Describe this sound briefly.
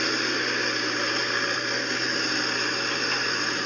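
JCB 3DX backhoe loader's diesel engine running at a steady pitch while the backhoe arm digs and swings, heard from inside the operator's cab.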